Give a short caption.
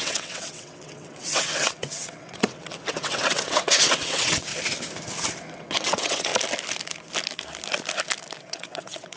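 Plastic packaging bags crinkling and rustling irregularly as they are handled and pulled out of a cardboard box, with sharp crackles and occasional bumps of the cardboard.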